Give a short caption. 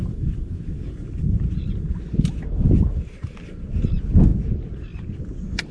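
Wind buffeting an action camera's microphone on open water, a low rumble that rises and falls, with a few sharp clicks.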